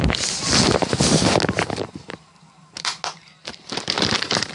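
Rustling and handling noise, then two quick hand claps about three seconds in, the double clap that switches off a clap-activated light; more rustling follows near the end.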